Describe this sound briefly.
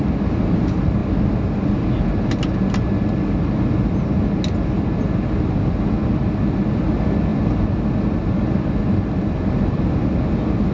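Airbus A320 cabin noise on approach, heard from a window seat beside the wing: a steady low rumble of the turbofan engines and rushing air, with a faint steady whine above it and a couple of faint ticks early on.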